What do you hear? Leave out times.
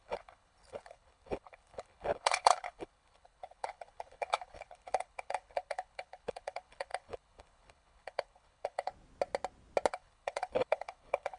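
Sakuma Drops hard candies rattling inside their metal tin as it is tilted and shaken: quick runs of clicks and clatter.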